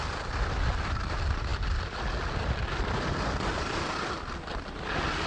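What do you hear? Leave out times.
Skis sliding and scraping over packed snow, with wind rushing over the camera's microphone as the skier moves downhill.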